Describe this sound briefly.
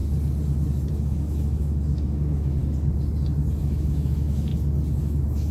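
A steady low machine hum, with a few faint ticks.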